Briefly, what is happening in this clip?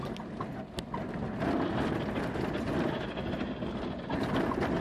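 4x4 vehicle driving off-road, heard from inside the cabin: the engine running under a steady rumble of road noise, with scattered knocks and rattles from the body over rough ground.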